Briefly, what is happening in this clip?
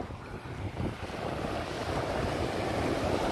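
Shallow sea water washing and lapping over sand at the water's edge, with wind buffeting the microphone.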